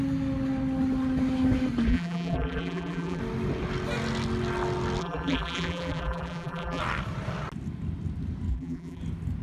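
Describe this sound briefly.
A distant race car running at full speed down an airstrip runway, its engine a steady drone that sags slightly in pitch.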